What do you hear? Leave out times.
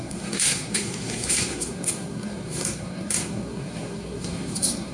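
Close-up eating sounds of someone eating rice and fish with her fingers: scattered soft clicks and smacks of chewing and of fingers working the food.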